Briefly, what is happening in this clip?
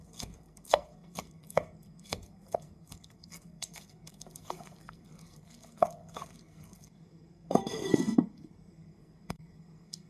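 Kitchen handling sounds.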